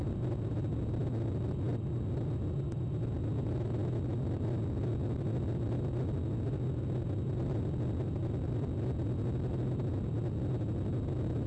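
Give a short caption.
Steady, loud, low rumbling noise picked up by an outdoor camera microphone, with a faint steady high whine above it.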